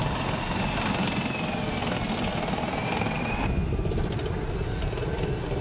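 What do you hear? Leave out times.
M1 Abrams tanks driving, their gas turbine engines whining over a steady low rumble.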